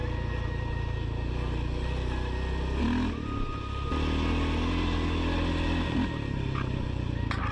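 Engine of a handlebar-steered off-road vehicle running under way on a dirt trail, its note changing about two and a half seconds in and again about five and a half seconds in as the throttle shifts.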